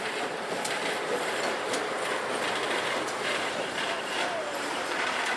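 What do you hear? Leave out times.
CSX freight train of autorack cars rolling past, wheels clicking and clattering over the rail joints.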